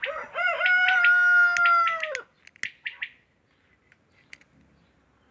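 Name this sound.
rooster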